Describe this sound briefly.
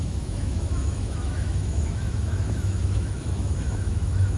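Steady low outdoor background rumble.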